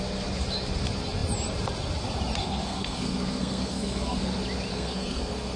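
Steady outdoor background noise with a low hum, faint short high chirps of small birds here and there, and a few soft isolated clicks.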